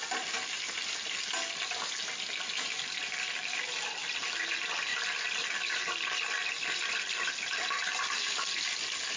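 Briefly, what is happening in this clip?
Whole spices frying in hot sesame oil and ghee in a steel pressure cooker: a steady sizzle, with a spatula stirring through the oil and now and then clicking against the pot.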